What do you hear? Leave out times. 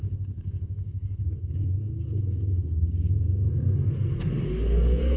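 GMC Savana box truck engine running.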